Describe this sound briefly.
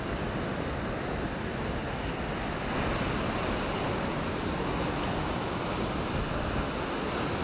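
Steady noise of ocean surf breaking and washing, mixed with wind buffeting the microphone.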